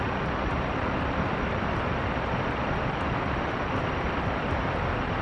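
Aerospike rocket engine firing on a test stand: a steady, even rush of exhaust noise that holds without any change in pitch or level.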